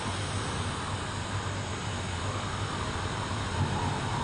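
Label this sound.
noise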